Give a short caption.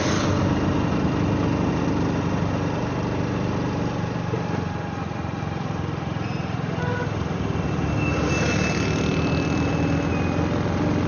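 A vehicle engine runs steadily while driving along a road.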